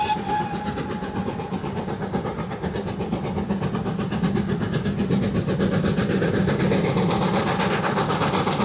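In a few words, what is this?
steam locomotive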